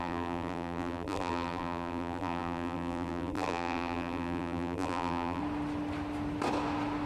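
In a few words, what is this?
tennis racket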